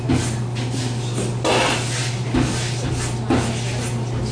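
Baker's long-handled peel knocking and clattering against a deck oven while loaves are loaded: four sharp knocks, the loudest a little over one and a half seconds in, over a steady low hum.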